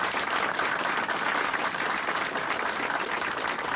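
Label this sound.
applause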